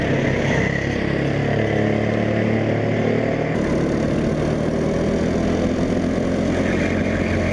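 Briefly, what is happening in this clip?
Go-kart engine running hard, heard from the driver's seat, its pitch rising and falling as the kart speeds up and slows around the track.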